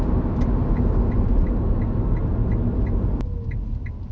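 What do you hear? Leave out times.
Car interior road and engine noise while driving at about 50 mph.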